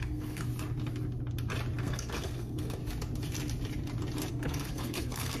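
Plastic bag of cornmeal crinkling as it is handled, a run of light, irregular crackles.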